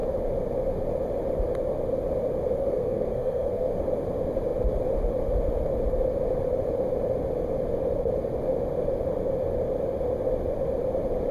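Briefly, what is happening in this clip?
Whitewater rapids rushing steadily as the river pours over rock ledges and churns below: a loud, even wash of water noise with a low rumble beneath.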